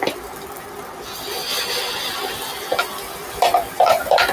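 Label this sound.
spatula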